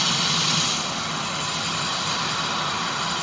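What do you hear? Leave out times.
Steady drone of a John Deere X9 1100 combine harvesting corn, with the tractor pulling the grain cart alongside.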